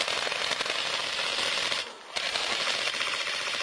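Sustained automatic gunfire: a dense rattle of rapid shots. It pauses briefly about halfway through, resumes, then stops just before the end.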